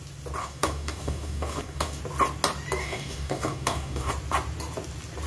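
Metal spoon stirring spices in a metal pan, scraping and knocking against the pan in irregular clicks, several a second.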